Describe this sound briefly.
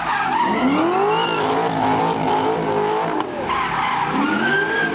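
Cars doing donuts: engines revving up and down over and over, with tyres skidding and screeching on the pavement.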